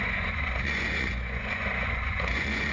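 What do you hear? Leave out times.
Champ buggy go-kart engine running hard, recorded onboard the kart, its sound swelling and dipping over and over as it races around the track.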